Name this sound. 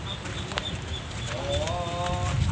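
animal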